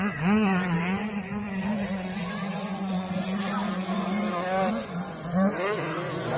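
Motocross bike engine running hard, its pitch rising and dropping again and again as the throttle is worked, with a steep climb in pitch near the end.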